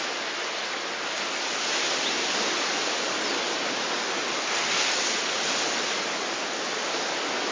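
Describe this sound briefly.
Steady wash of choppy sea and surf with wind noise, swelling and easing slightly. A few faint, short, high chirps sound over it.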